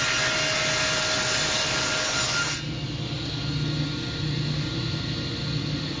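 Table saw blade cutting a miter through a board held in a jig, a loud hissing rip that lasts about three and a half seconds. After that the saw keeps running freely with a steady hum.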